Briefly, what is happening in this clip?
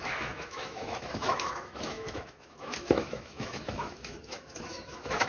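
A Doberman pinscher panting and giving small whines close to the microphone while being petted, mixed with scattered clicks and rustles of handling.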